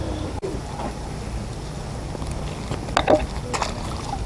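Two sharp knocks in quick succession, about three seconds in, over a steady low background rumble.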